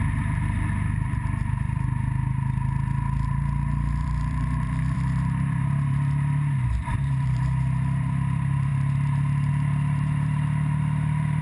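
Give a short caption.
Engine and road noise of the vehicle carrying the camera, running steadily along an open road.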